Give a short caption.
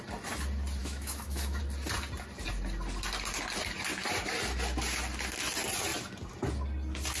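Cake mix packaging being opened by hand: irregular crinkling, crackling and tearing of the cardboard box and the plastic bag inside.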